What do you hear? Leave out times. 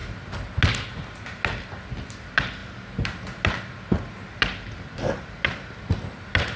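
Palms slapping a hardwood gym floor during a handstand walk.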